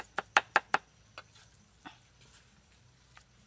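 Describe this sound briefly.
Cleaver chopping pork and frog meat on a thick wooden chopping block.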